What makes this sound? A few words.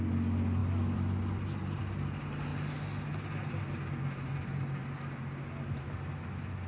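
engine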